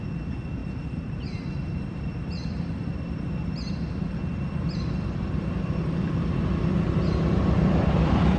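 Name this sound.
traffic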